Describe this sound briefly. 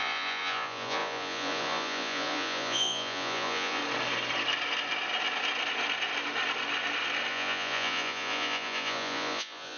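Drill press running with a 3/16 inch bit boring out a pilot hole in a flat metal bar: a steady motor hum under the grinding noise of the bit cutting metal.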